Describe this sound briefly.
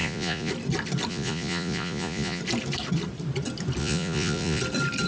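Wire whisk stirring hot hōjicha tea with gelatin in a glass bowl: liquid swishing, with many quick light clicks of the wires against the glass. The gelatin and sugar are being whisked until they dissolve.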